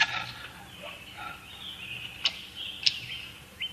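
A short burst of scuffling as an arm is wrenched behind a man's back. Then faint outdoor ambience with thin bird chirps and two sharp clicks, a little over half a second apart, in the second half.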